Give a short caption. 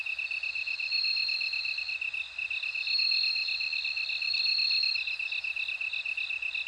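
Bell crickets chirping in chorus: a steady pulsing trill.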